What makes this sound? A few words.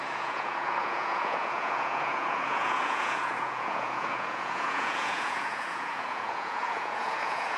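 jet engine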